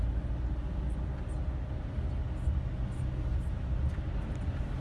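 Vehicle engine and road noise heard from inside the cab while driving, a steady low drone.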